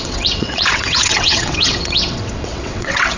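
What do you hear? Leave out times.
Small birds chirping in quick, repeated high chirps, over water sloshing in a plastic basin as a wet puppy is washed.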